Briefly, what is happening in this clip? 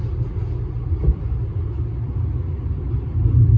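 Hammer blows on laminate flooring planks as they are tapped into place: a single blow.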